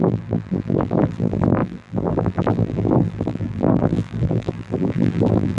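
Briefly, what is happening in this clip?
Wind buffeting the microphone in irregular, closely spaced gusts of low noise.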